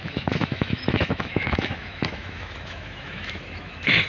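A quick, irregular run of sharp clicks and knocks, about a dozen in the first two seconds, thinning out into a low steady background.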